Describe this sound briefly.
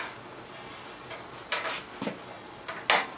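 Hand file scraping metal in short, irregular strokes, squaring out a drilled round hole to take a carriage bolt.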